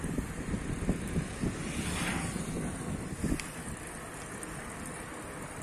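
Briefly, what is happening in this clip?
Wind buffeting the microphone of a bicycle riding along a paved road, over a steady low rumble of the tyres on the tarmac, with a few faint knocks.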